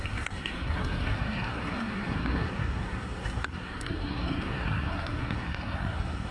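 Wind buffeting the microphone outdoors, a low uneven rumble, with scattered small ticks and one sharp click a little under three and a half seconds in.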